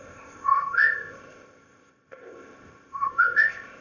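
A person whistling two short phrases of clear notes that rise in pitch: first two notes sweeping upward, then a phrase climbing in three steps.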